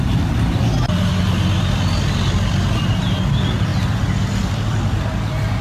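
A steady, low engine drone running throughout, with faint voices in the background.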